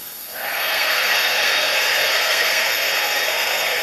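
A woman's single slow, faint breath. It starts about half a second in and lasts about four seconds.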